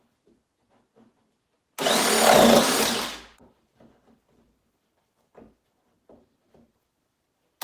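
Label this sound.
jigsaw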